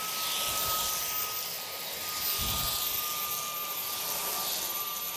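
Roidmi cordless stick vacuum running, a steady high motor whine over rushing airflow that swells and eases every couple of seconds.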